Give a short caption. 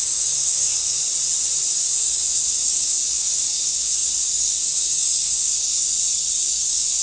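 A steady, high-pitched insect chorus shrilling without a break, with a faint low rumble underneath.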